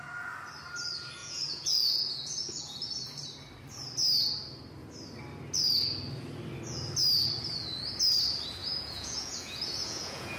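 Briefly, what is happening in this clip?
Female white-eye calling.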